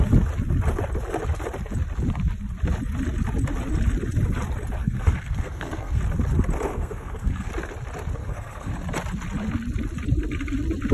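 Wind rumbling on the microphone over a Permobil power wheelchair rolling up a gravel driveway, its tyres crunching on the loose stones in a constant scatter of small crackles.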